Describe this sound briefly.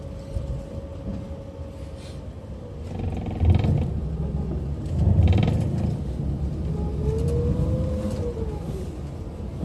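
Seoul city bus under way, heard from inside the cabin.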